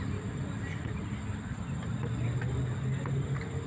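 Football kicked on a grass pitch: three sharp thuds about a second apart, over a steady low rumble and a thin steady high tone.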